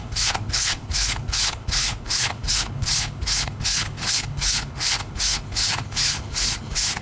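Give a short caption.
Mr. Clean Magic Eraser sponge rubbed rapidly back and forth over a comic book's paper cover to scrub off dirt smudges.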